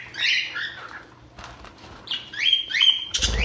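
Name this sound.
budgerigar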